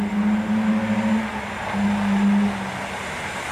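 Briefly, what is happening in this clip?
Ferrari sports cars, among them 458 Italias with their 4.5-litre V8s, driving past one after another.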